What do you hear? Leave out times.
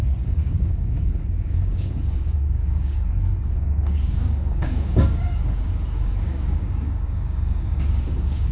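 Steady low engine and road rumble inside a moving bus.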